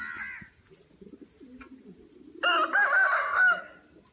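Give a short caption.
Domestic pigeons cooing steadily.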